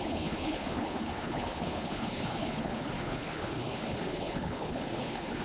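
Carpet-cleaning equipment running steadily as a fine stream of rust remover is sprayed onto the carpet: an even, unbroken hiss and hum at a constant level.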